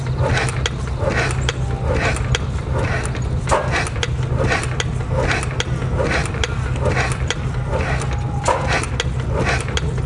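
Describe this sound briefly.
Vintage Ronaldson-Tippett stationary engine running.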